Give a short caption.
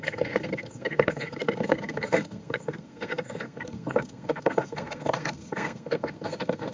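Pen nib scratching across paper in many quick, irregular strokes as words are handwritten; faint.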